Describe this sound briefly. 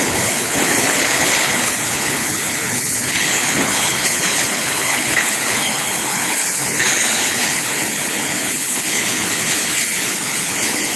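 Steady, even machine noise from a CNC press brake running while sheet-steel cupboard panels are bent, with no distinct knocks.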